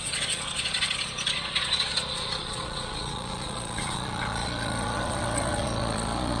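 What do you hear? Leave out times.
John Deere 33 hay elevator running, its freshly oiled chain clattering and rattling over the sprockets and along the frame, with the driving engine running steadily underneath.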